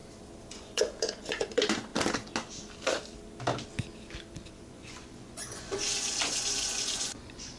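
Sharp clicks and taps of a spoon against a metal pot and container as salt is added, then a brief hiss of running water from a tap for over a second, about six seconds in.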